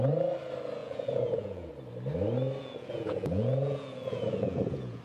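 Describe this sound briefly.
Nissan GT-R R35's twin-turbo V6 breathing through a GTC catback exhaust, revved again and again while stationary.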